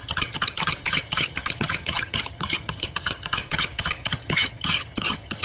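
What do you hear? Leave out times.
Metal spoon stirring a thick minced pork and fermented soybean mixture in coconut milk in a saucepan.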